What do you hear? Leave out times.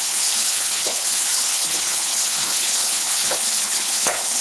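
Diced raw smoked bacon sizzling steadily in a frying pan, with a handful of sharp knife taps on a plastic cutting board as small sausages are sliced.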